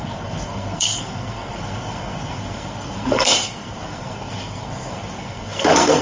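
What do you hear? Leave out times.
Metal spoons clinking as one spoon scrapes food off the other, a few light clinks.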